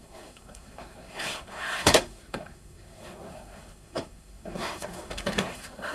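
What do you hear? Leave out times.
A few sharp knocks and clicks with soft rustling between them.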